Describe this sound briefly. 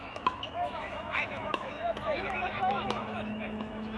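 Distant voices calling and shouting across a soccer field during play, with a few louder shouts standing out.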